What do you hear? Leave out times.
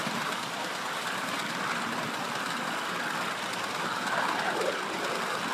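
3½-inch gauge live-steam model of an LMS Stanier 8F 2-8-0 running along its track: a steady noisy running sound of the engine and its wheels on the rails.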